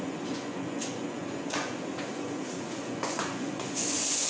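A steady low mechanical hum, with a few light knocks in the first half. About three and a half seconds in, a thin plastic bag starts crinkling loudly as it is handled.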